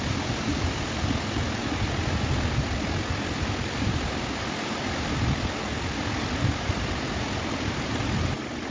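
Steady rushing noise of flowing stream water, with a low rumble that drops away near the end.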